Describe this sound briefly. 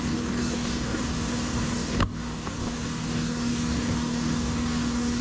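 Steady drone of machinery in a plastic bucket factory.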